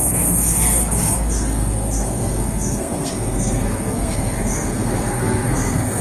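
A chorus of insects buzzing steadily at a high pitch, thinning after about a second and a half and coming back near the end, with short high falling chirps repeating roughly twice a second.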